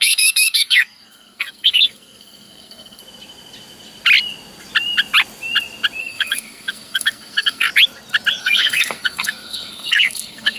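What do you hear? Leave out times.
Red-whiskered bulbul singing.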